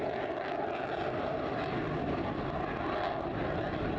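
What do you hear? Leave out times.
Jet engine noise from a delta-wing fighter jet flying a display.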